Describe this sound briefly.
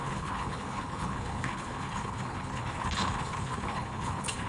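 Spatula knocking and scraping inside a blender jug as thick pesto is scraped out.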